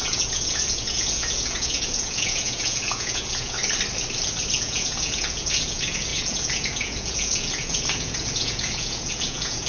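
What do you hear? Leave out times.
Boiled potatoes frying in hot oil: a steady crackling sizzle.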